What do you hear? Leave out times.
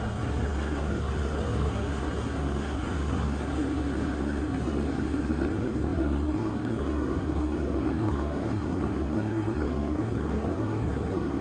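Boat's outboard motor running steadily under way, with water and wind rushing past.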